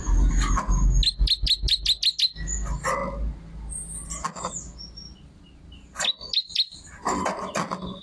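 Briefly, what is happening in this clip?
A ciblek (bar-winged prinia) singing.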